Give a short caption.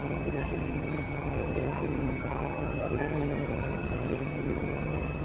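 Pigeons cooing in a street's background hum.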